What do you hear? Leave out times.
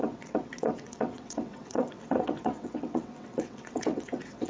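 A cat chewing and licking raw pork slices.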